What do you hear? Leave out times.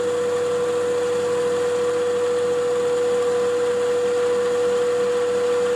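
Milling machine spindle running with a steady whine while a small end mill cuts screwdriver slots in brass rings held in a vise.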